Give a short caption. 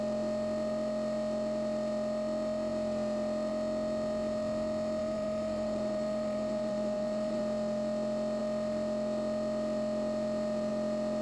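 Blade 450 X electric RC helicopter heard close up from its onboard camera: a steady high whine from the electric motor and drive gears, with rotor noise beneath, holding one pitch.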